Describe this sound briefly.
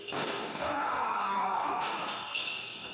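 Badminton rally: several sharp racket hits on the shuttlecock, with rubber-soled shoes squeaking on the wooden court floor.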